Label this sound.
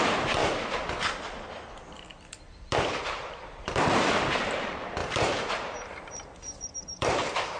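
gunshots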